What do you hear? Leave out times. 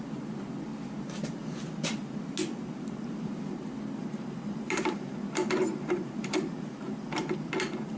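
Socket ratchet and click-type torque wrench clicking on the crankshaft bolt of a harmonic balancer as it is tightened toward its 80 ft-lb torque.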